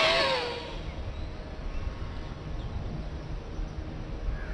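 A man's forceful breath out through the microphone, ending in a sharp burst and a short falling voiced breath sound, all within the first second. Then a low, steady outdoor background with a low rumble and a couple of faint chirps near the end.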